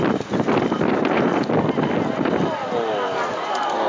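Aerial fireworks shells bursting in a quick series of bangs, several a second, easing off after about two and a half seconds, with spectators' voices mixed in.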